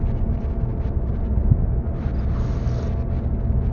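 Heavy construction machinery running, a steady low drone, with a brief hiss near the middle.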